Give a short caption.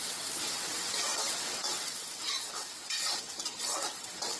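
Coarsely ground urad dal frying in hot oil in a kadhai.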